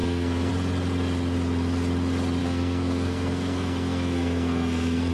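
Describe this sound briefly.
Boat engine running steadily at an even pitch while the boat is underway, heard from on board.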